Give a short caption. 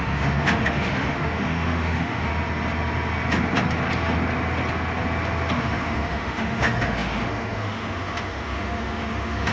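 Vertical concrete mixer pump running.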